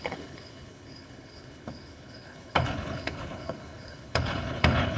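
A piece of wood knocking the new dust cap onto a 1984 Ford F-150's front hub: about five or six sharp knocks in the second half. Crickets chirp steadily throughout.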